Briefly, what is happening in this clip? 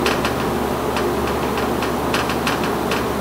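Marker pen writing on a whiteboard: a faint run of irregular short ticks and taps as the pen strokes go down, over a low room hum.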